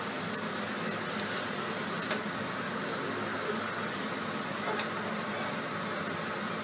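Steady street traffic noise, a continuous hum and rush of passing vehicles, with a brief high-pitched hiss about half a second in.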